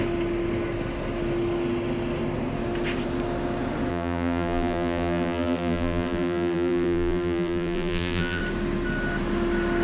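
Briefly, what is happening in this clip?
Diesel engine of a grapple log skidder running steadily under load.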